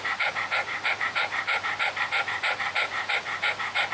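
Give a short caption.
Shiba Inu panting faintly in a quick, even rhythm.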